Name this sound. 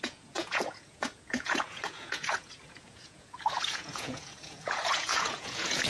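water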